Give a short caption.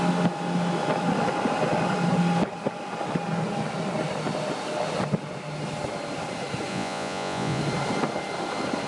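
Twin Suzuki outboard motors running at speed on a speedboat: a steady engine drone over wind and water noise from the wake.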